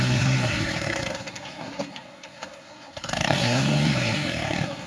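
Rock-crawling buggy's engine revved in two bursts while it climbs a boulder. Each burst rises and then falls in pitch, with a quieter lull between them.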